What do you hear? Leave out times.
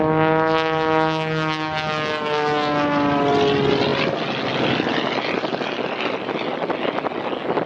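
A propeller-driven aerobatic race plane's piston engine droning as it flies the course.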